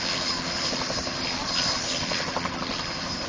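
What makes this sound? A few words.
helicopter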